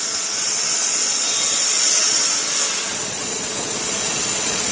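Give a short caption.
Belt-driven metal lathe running, a steady machine hum with a strong high hiss.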